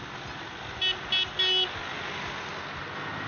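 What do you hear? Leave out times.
Farm tractors drive past one after another with their engines running.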